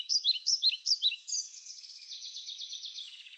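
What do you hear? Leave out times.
Birds chirping over a dense, rhythmic insect chorus.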